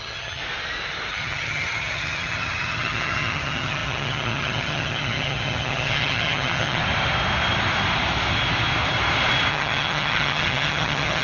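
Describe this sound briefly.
Boeing 737 Classic's CFM56 turbofan engines spooling up to takeoff thrust.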